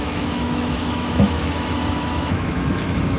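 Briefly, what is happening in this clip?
Heavy diesel construction machinery running steadily and growing gradually louder.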